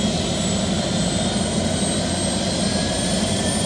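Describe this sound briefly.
Single-engine turbine helicopter running up on the pad.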